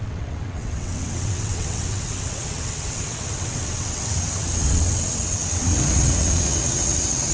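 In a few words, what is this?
vehicle engine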